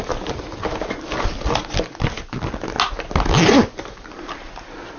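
Rustling, crinkling handling noise with scattered small clicks from the handheld phone and clothing, with a short louder rustle about three and a half seconds in, then quieter.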